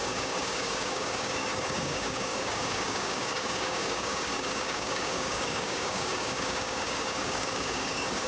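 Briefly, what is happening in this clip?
Belt-driven threshing machine running steadily as sheaves of grain are fed into it: a constant loud mechanical din with a steady whine through it.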